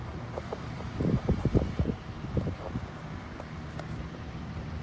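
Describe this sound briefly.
Soft rubbing and scattered small knocks as a cotton swab is worked inside an engine's intake port, scrubbing loosened carbon off the backs of the intake valves. Under it runs a steady low hum.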